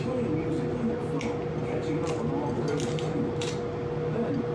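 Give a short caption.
Scattered light clicks and clinks of forks and utensils against dishes during a meal, over a steady hum, with a few low voices.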